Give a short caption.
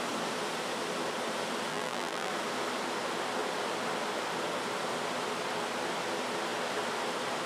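Steady, even rushing noise with a faint low hum under it, unchanging throughout, with no distinct events.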